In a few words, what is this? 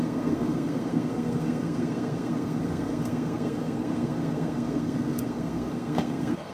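spatula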